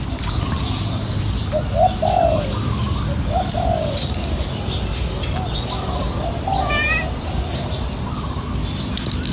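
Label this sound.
cat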